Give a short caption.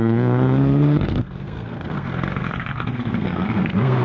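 Škoda Fabia R5 rally cars' turbocharged four-cylinder engines driven hard through a corner, one pass after another. The engine note climbs and drops sharply with each gear change and lift, and one car is heard approaching from a distance and growing louder. The passes are cut abruptly into one another several times.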